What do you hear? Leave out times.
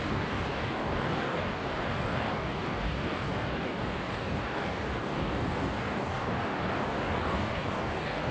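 Ocean surf breaking and washing around rocks, mixed with wind: a steady rush of noise.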